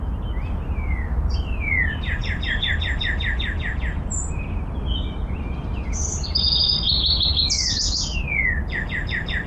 Sound effects > Animals
Morning Birds in my bacjyard in Virginia.
These are the sounds of my backyard. The sounds of the birds of Virginia in April.
bird, Birds, sounds, Virginia